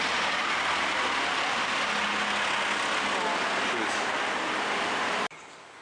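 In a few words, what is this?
traffic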